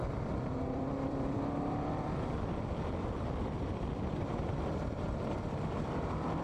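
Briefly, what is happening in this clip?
Westfield kit car's engine accelerating hard on track, its pitch rising repeatedly as it runs up through the revs and gears, over steady wind and road noise.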